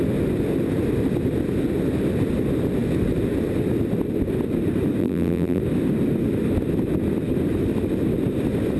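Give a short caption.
Steady rush of wind on the microphone and engine and hull noise from a center-console fishing boat running at speed over open water, heavy and low.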